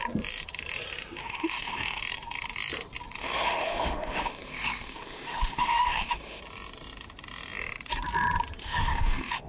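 Lake water splashing and crackling right at the microphone as a landing net is worked at the surface beside the boat. Just before the end the sound goes abruptly dull and muffled as the camera is pushed under water.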